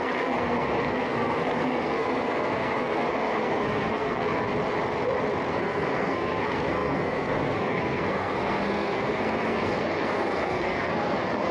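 Mountain bike rolling along a paved street: a steady rush of tyre and wind noise picked up by the handlebar-mounted camera.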